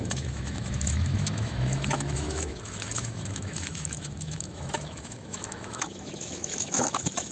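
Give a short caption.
Small twig fire crackling, with scattered sharp snaps and clicks of dry sticks being handled and fed in.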